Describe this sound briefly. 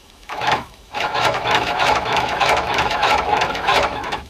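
Hand-cranked Chinese patcher sewing machine stitching leather: rapid clicking and clatter of the needle and feed mechanism in runs as the handwheel is turned.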